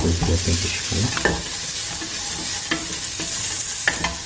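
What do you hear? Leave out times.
Sliced onions frying in oil in a stainless steel pan, a steady sizzle, while a spatula stirs them with frequent scraping clicks against the pan.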